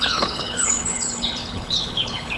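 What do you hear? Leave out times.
Songbirds chirping outdoors: a run of short, high, falling notes.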